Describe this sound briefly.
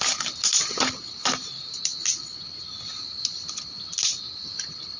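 Wood campfire crackling and popping, with irregular sharp cracks of varying loudness.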